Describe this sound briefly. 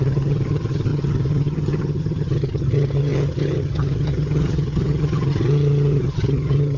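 Enduro dirt bike engine running loudly, its pitch wavering with the throttle.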